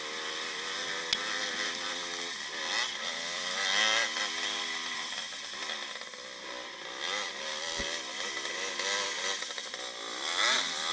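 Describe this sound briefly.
1955 Maico two-stroke single-cylinder motocross engine heard from on board, its revs repeatedly rising and falling as it is ridden hard and shifted through the gears.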